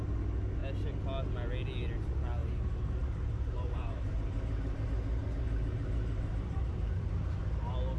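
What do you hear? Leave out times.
A steady low rumble throughout, with people's voices talking at times.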